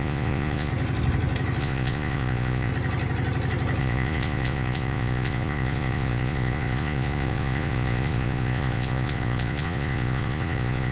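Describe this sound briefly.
An engine running steadily at idle, a constant drone throughout.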